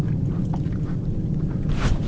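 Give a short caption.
A boat motor's steady low hum.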